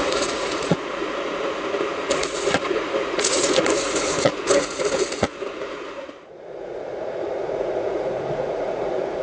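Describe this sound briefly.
Stick (arc) welding with a coated electrode on steel.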